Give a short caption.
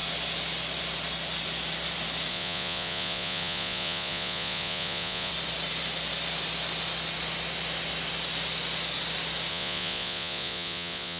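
Towed Ingersoll Rand diesel air compressor running steadily.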